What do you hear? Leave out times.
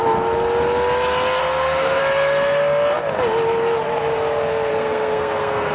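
Exotic sports cars accelerating hard away one after another: a Lamborghini Gallardo's V10 rising in pitch with quick upshifts.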